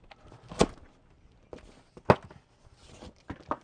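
Tensioned plastic packing straps on a cardboard box snapping as they are cut with a SOG SEAL XR folding knife: two sharp snaps, the louder about two seconds in, then a few lighter ticks near the end.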